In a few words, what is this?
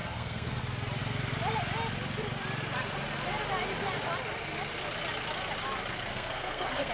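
crowd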